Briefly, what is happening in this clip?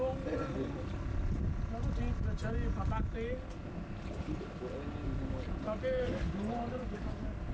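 A boat engine running with a steady hum, under people talking.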